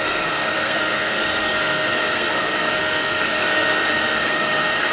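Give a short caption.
Paint-stripping heat gun running steadily: a continuous rushing blow with a steady high whine, melting solder on a circuit board.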